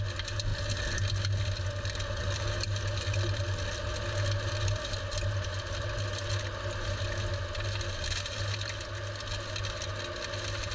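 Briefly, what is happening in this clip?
Wind of an EF-3 tornado rushing over an in-situ tornado probe's microphone: a dense, steady rumble with constant rattling, cracking and debris and rain strikes.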